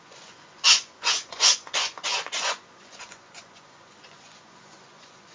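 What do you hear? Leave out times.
Nail file (emery board) rasping along the edge of a napkin-covered cardstock bookmark to sand it, in quick strokes. The strokes come in two runs.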